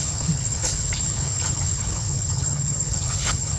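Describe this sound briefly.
Steady high-pitched insect drone over a low outdoor rumble, with a few faint ticks and rustles of dry leaf litter.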